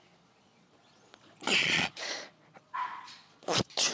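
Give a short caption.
A man breathing hard through each pull of a seated cable row.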